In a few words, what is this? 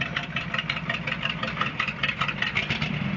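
truck engine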